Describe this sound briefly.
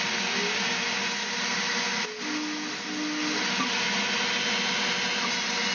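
LPKF 93s PCB milling machine routing mounting holes with a 2 mm contour router bit.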